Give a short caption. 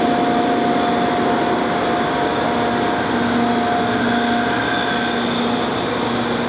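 Loud, steady din of a bulk carrier's engine room with its machinery running, with a few steady whining tones that fade in and out over the noise.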